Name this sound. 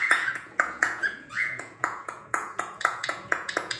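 cockatiel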